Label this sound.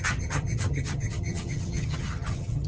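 bulb blower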